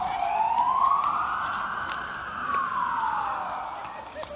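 Emergency vehicle siren wailing in a slow up-and-down glide: falling, rising over about two seconds, then falling again before it fades out near the end.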